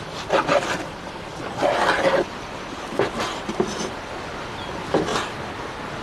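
Large curved knife cutting raw meat on a wooden board: two longer scraping cuts, then sharp knocks of the blade against the board, three of them a second or two apart.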